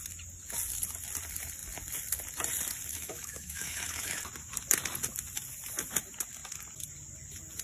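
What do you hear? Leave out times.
French toast (egg-soaked bread) sizzling in a frying pan over a wood campfire.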